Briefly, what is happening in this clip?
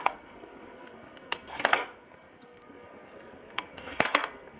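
A small remote-control stunt car's electric drive motors whir in repeated short bursts as it spins and flips on its wheels.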